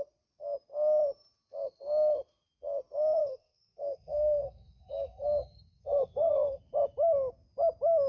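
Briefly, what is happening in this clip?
Spotted doves cooing.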